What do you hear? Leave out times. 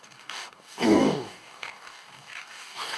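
Footsteps of a person walking on grass and asphalt.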